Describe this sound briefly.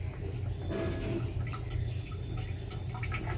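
Cooking oil poured in a thin stream from a plastic bottle into a kadhai, splashing into the pool of oil in the pan, over a steady low hum.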